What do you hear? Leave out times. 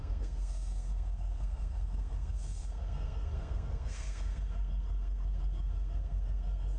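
A Norfolk Southern freight train led by SD60E diesel-electric locomotives rumbles heavily as it rolls past at close range.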